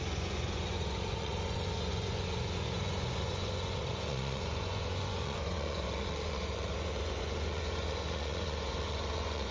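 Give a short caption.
Old Russian tractor engines running steadily under load, low and even, as the tractors pull a heavily loaded sugarcane trailer through soft field soil.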